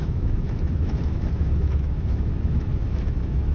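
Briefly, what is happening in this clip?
Jet airliner cabin noise at a window seat beside the wing-mounted engine as the plane rolls along the ground: a loud, steady, deep rumble.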